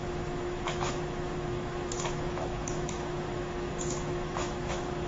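Computer mouse clicks, about five in a few seconds, most heard as a quick press-and-release pair, over a steady low electrical hum.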